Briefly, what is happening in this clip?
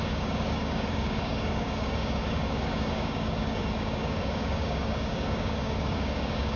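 Mercedes-Benz O530 Citaro C2 G hybrid articulated bus cruising at a steady motorway speed, heard from inside: a steady low engine drone with a constant hum and even road noise, with no change in speed or gear.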